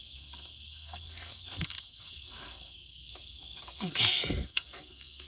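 A few sharp metallic clicks of a socket being worked by hand on the aluminium intake manifold bolts, over a steady low hum and a high hiss.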